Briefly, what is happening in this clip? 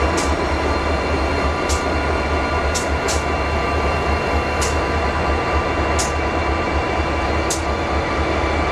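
Diesel-electric locomotive engines running steadily: the two V16 diesels of an EMD DDA40X, a loud, even drone with several held tones.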